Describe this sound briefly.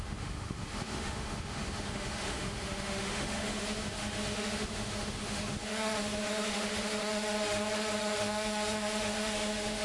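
DJI Phantom 2 quadcopter's motors and propellers whirring, recorded by the camera riding on the drone, with wind rushing over the microphone.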